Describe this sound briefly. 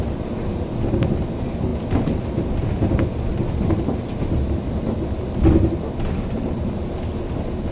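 A MAN double-decker bus with a six-cylinder MAN D2066 diesel engine on the move, heard inside the cabin: a steady low rumble with body rattles and knocks throughout.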